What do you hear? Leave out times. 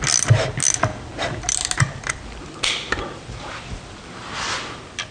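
Socket ratchet wrench clicking in several short runs of quick clicks.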